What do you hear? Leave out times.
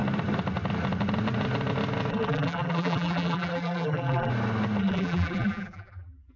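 Kawasaki 1100 two-stroke triple jet-ski engine running steadily.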